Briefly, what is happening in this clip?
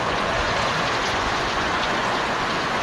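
Heavy rain pouring steadily, an even, unbroken wash of falling drops.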